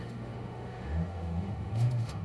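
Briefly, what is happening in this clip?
Sharp metal taps and clinks of a screwdriver being knocked against a cut cast iron radiator valve fitting, driving out its sliced centerpiece: a few scattered taps.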